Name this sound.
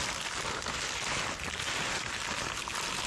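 palm fronds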